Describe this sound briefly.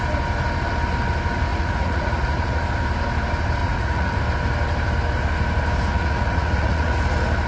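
Heavy flatbed truck's engine running steadily: a low hum with a steady higher tone over it. A few sharp clicks or knocks come through.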